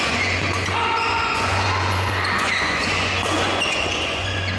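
Badminton rally: several sharp racket hits on the shuttlecock, and sports shoes squeaking briefly on the court mat, over a steady low hum.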